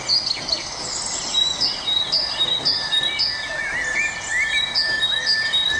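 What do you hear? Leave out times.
Birds chirping in the background, one repeating a short high chirp over and over at an even pace, with other scattered calls mixed in, over a faint steady hiss.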